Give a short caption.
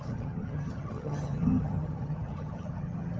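Solaris Urbino 12 city bus heard from inside.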